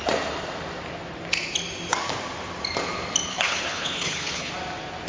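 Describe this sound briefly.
Badminton doubles rally: a string of sharp racket-on-shuttlecock hits.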